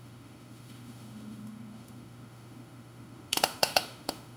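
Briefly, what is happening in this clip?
Low kitchen room tone.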